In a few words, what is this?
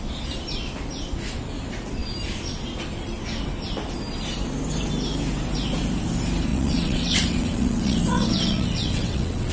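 birds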